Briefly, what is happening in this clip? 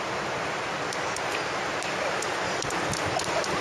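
Ocean surf washing on the beach as a steady rush.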